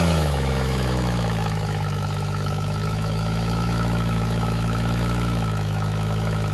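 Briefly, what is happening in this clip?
Pontiac Grand Prix engine revving hard under load while its front wheel spins in the mud in a burnout. The revs hold high, drop and climb again several times, with brief squeals over the top.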